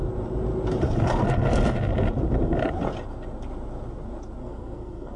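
Car crash heard from inside the cabin on a dashcam. Steady road and engine noise gives way, about half a second in, to a run of hard knocks and clattering impacts lasting a couple of seconds. The noise then dies down and cuts off abruptly near the end.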